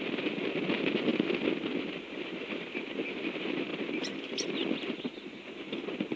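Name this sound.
nest twigs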